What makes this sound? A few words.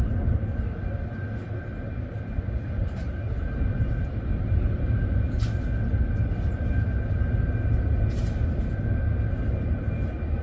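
ship engine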